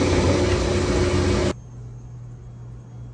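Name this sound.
jeweller's saw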